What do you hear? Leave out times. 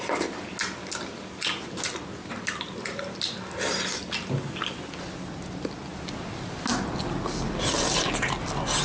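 Close-up eating sounds: wet lip smacks and chewing of spicy fish slices and noodles, a quick run of separate clicks and smacks.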